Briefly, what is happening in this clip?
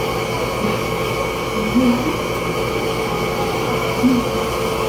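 Cordless hair clipper running with a steady buzzing hum as it cuts short hair.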